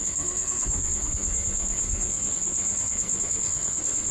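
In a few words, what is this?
insect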